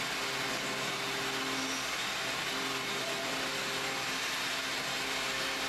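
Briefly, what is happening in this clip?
CNC router cutting a black sheet on its vacuum table, the spindle running steadily with dust extraction drawing air. It gives an even hiss over a steady low hum and a few steady higher tones, without a break.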